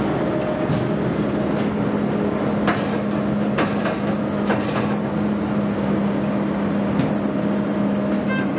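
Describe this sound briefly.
Liebherr A 904 C Litronic wheeled excavator running steadily under load as it digs and swings its bucket.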